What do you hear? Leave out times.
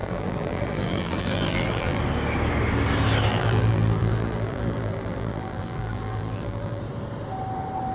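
Commuter Line Bandung Raya train passing close by.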